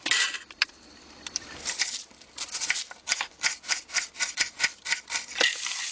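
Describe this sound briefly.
Knife chopping quickly on a wooden cutting board.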